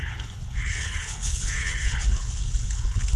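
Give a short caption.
Animal calls.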